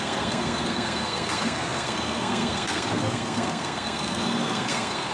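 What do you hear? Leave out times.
Horizontal flow wrap packing machine running.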